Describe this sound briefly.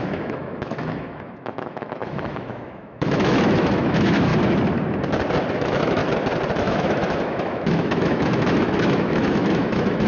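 Mascletà by Pirotecnia Vulcano: dense, unbroken strings of firecrackers (masclets) going off in a continuous rattle of bangs.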